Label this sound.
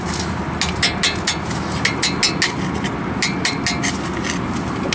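hammer and chisel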